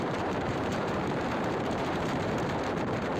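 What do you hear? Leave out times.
Steady wind rushing over the microphone of a phone held at a moving car's side window, with the car's tyre and engine noise underneath.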